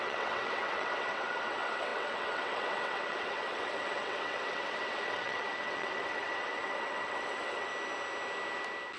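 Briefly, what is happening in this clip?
Train running through the station with steady loud rolling and wheel noise.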